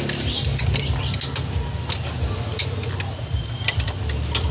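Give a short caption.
Scattered light metallic clicks and taps from hands handling the exposed rocker-arm valve gear and carburetor of a Nissan A12 engine that is not running.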